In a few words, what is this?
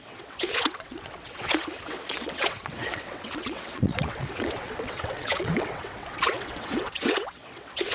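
water lapping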